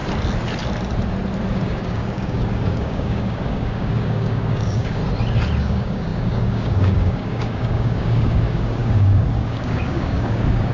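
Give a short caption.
Steady low engine hum.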